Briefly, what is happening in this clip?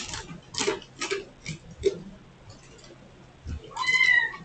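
Kittens meowing loudly and repeatedly at a closed door.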